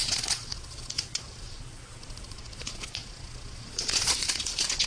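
Small clear plastic bags of diamond painting drills handled in the hands: scattered sharp clicks and light crinkling of the plastic, with a quick run of clicks about four seconds in.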